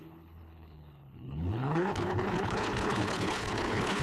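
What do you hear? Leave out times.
Twin-turbo V6 of a tuned Nissan GT-R R35 with a full Boostlogic exhaust and upgraded turbochargers, revving while stationary.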